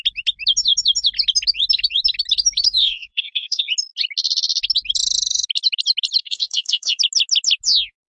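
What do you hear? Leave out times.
European goldfinch singing: phrases of rapid, high twittering and trills with silent gaps between them.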